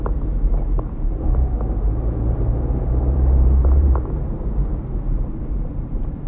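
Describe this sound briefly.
Car driving in slow city traffic, heard from inside the cabin: a steady low engine and tyre rumble.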